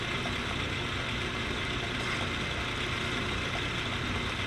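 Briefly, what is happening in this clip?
Metal lathe running steadily while its cutting tool turns a groove into a spinning metal tube: an even motor hum with a steady higher whine.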